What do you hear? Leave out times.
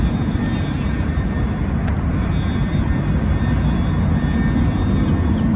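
Open-air ambience: a steady low rumble that holds an even level throughout, with faint high chirps over it.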